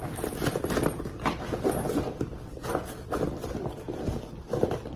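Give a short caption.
Luxe nylon bag fabric rustling and rubbing irregularly as hands work it, pushing out the corners of the turned bag, with a few sharper clicks from the handling.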